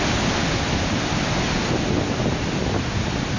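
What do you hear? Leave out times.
Loud, steady roar of river rapids: heavy white water churning over and around boulders.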